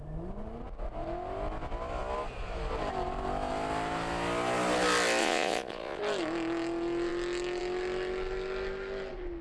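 BMW M3's S65 V8, running catless through test pipes and a Meisterschaft GT exhaust, accelerating hard past in a fly-by. The revs climb, shift about two seconds in, and climb again to the loudest point as it passes around four and a half seconds in. Then the note drops and holds a steady drone as the car pulls away.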